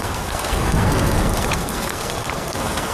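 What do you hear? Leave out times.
Rain falling steadily.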